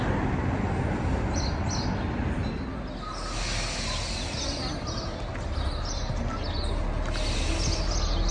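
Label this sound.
bird ambience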